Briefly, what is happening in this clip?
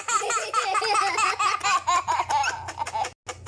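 Toddler laughing hard: a high squeal.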